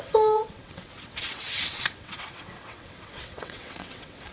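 Paper picture-book page being handled and turned: a soft swish of paper sliding under the hand about one and a half seconds in, followed by a few faint ticks.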